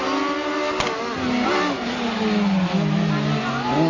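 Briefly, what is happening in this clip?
Rally car engine working hard through a tight section, its pitch climbing and dropping several times with throttle and gear changes.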